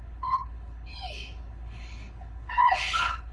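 Short wordless voice sounds: a few brief, high hoot-like or whimpering cries, some falling in pitch, the loudest about two and a half seconds in.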